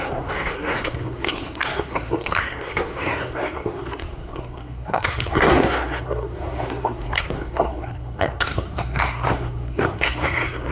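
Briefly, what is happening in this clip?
Close-miked mukbang eating: a person chewing pork and rice with the mouth open, many short wet clicks and smacks of biting and chewing.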